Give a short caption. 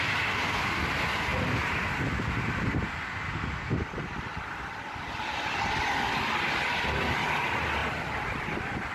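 Steady road traffic noise from a multi-lane road below.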